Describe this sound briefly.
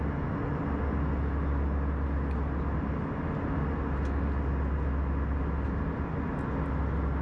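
Steady cabin noise of an Airbus A319 airliner in flight, heard from a window seat over the wing: an even rush of engine and airflow noise, heaviest in the deep low end, with a faint steady hum running under it.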